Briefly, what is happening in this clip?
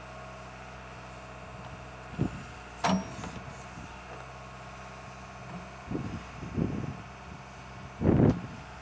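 Case backhoe loader's diesel engine running steadily while the backhoe digs, with several steady tones over the engine.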